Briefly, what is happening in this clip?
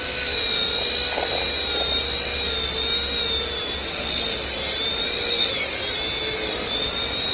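Blade mCP X V1 micro collective-pitch RC helicopter flying: a thin, high electric whine from its motors and rotors that wavers up and down in pitch as it manoeuvres.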